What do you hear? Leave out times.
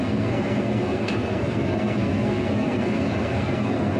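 Narrow-gauge Rhaetian Railway train running along the track: a steady rumble of wheels and running gear, with a few faint clicks.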